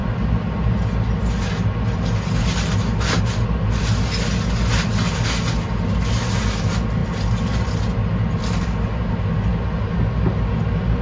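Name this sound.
aluminium foil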